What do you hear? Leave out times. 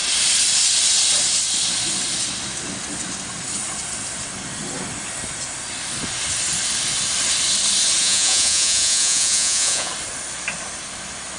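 DSB class F steam locomotive F 657 hissing loudly as it shunts, steam blowing out low at the front as from open cylinder drain cocks.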